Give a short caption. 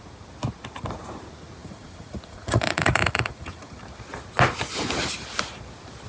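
Close handling noises.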